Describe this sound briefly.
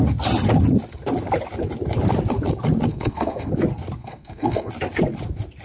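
A knife scraping the scales off a small snook on a cutting board.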